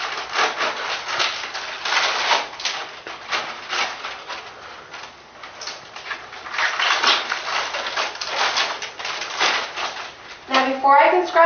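Wrapper of a sterile surgical glove package rustling and crinkling as it is opened and unfolded by hand, in two spells with a quieter lull in the middle.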